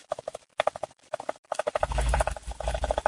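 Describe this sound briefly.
Kleinbahn E424 HO-scale model electric locomotive running along the track, faint: a whirr from its two original disc-collector motors with dense small clicking of wheels on rail.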